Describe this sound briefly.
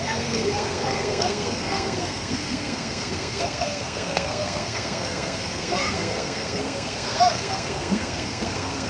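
Indistinct chatter of many onlookers over a steady background hiss.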